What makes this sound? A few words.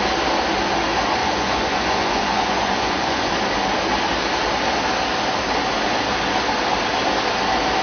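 steam locomotive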